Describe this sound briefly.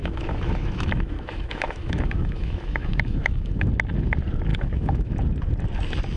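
Wind buffeting a mountain bike rider's action-camera microphone, a steady low rumble, with clicks and rattles from the bike jolting over a rough dirt trail.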